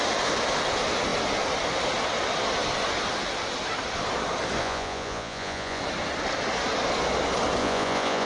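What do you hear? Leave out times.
Small waves breaking and washing up a sandy beach.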